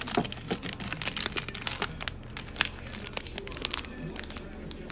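Crinkly plastic snack wrappers rustling and crackling as a hand rummages through a bin of packaged snacks and pulls one out. It is busiest in the first three seconds and thins out after that.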